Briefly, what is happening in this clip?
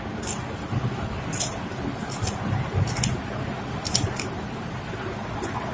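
Small scissors snipping through wool yarn wound on a pom-pom maker, cutting the loops open. About ten short snips come at uneven intervals.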